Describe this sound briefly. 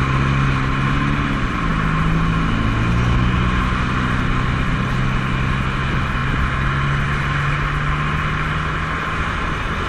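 Road traffic at a roundabout over a steady hiss of tyres and passing cars. One vehicle's engine can be heard pulling away.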